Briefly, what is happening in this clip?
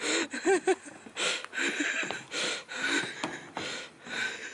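A man gives short laughs and breathes hard with effort while hauling a seal carcass down a wooden walkway.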